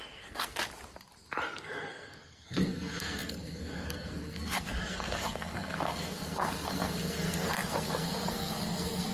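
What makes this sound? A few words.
fuel pump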